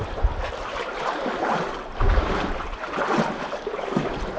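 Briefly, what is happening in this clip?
Muddy floodwater in a slot canyon sloshing and splashing steadily as a hiker wades through it, with wind rumbling on the microphone.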